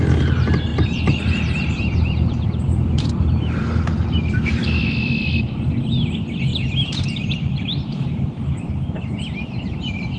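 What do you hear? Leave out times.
Background birdsong: several birds chirping and singing.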